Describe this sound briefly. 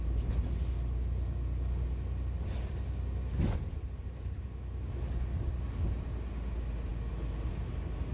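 Motor vehicle engine running with a steady low rumble, its pitch stepping down or up a few times.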